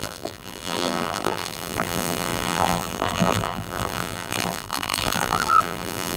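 Hands fastening the gyro camera unit down on its helicopter seat mount: rustling and scattered clicks of straps and fittings, with a quick run of sharp clicks about four and a half seconds in.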